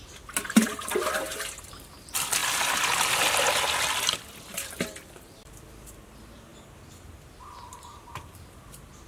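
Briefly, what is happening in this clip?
A knife chopping cabbage on a thick wooden chopping board.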